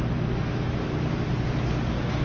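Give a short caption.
ZTrust top-load washing machine running a spin test, its motor turning the drum with a steady low hum.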